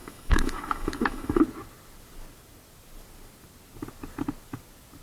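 Close handling noise at the microphone: one sharp knock about half a second in, then a cluster of smaller knocks and rustles over the next second, a lull, and a few faint clicks near the end.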